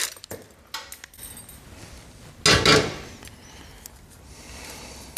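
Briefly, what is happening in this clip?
A hand screwdriver turning a screw out of a motorcycle's saddlebag bracket.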